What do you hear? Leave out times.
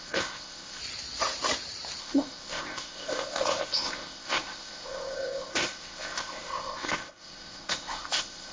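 Steady high-pitched insect drone.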